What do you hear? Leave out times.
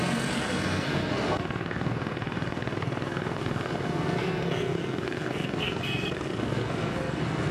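Busy road traffic: diesel container lorries running as they pass, with motorbikes and a few short horn toots.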